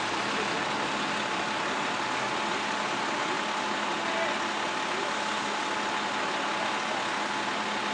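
A vehicle engine running steadily, with a constant thin whine over a broad hiss.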